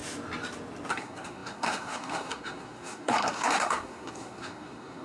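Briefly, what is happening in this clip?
Cardboard slider boxes being handled.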